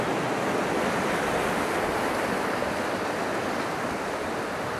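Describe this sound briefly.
River rapid rushing over rocks, a steady wash of whitewater heard from a raft in the current.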